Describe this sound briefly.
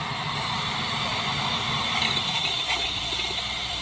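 A tube-well drilling rig running.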